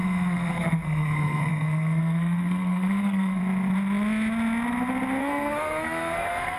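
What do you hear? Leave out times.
Racing motorcycle engine heard from its own onboard camera.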